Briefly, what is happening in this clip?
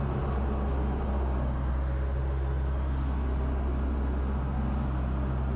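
Universal U650 tractor's four-cylinder diesel engine running steadily, heard from inside the cab.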